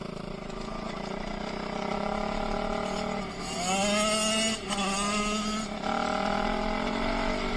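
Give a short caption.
Enduro motorcycle engine running and revving hard.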